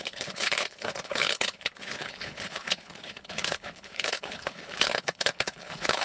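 A plastic mailer bag crinkling and crackling in the hands as it is opened, in quick irregular bursts.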